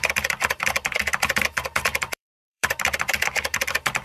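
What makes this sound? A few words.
keyboard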